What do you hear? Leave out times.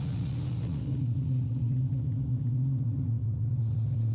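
Car engine idling at a low, steady pitch.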